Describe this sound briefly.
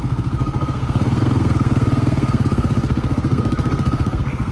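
Loud, steady road-traffic noise beside a busy street.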